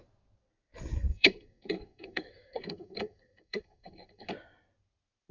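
Irregular clicks, taps and rattles of plastic and metal parts being handled on a new self-propelled walk-behind lawn mower, with a low thump at the start and another about a second in.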